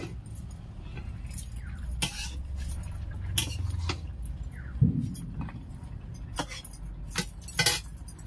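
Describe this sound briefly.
Metal utensil clinks and clatter, many short knocks throughout, typical of stirring and handling a metal cooking pot.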